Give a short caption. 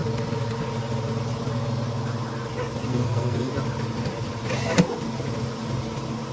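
An engine idling steadily.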